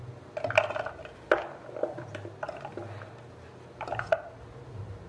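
Peeled shallots and garlic cloves dropped by hand into the clear plastic bowl of a Mito Chiba food chopper, a series of small knocks several times over.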